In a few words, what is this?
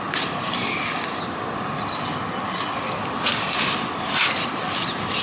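soil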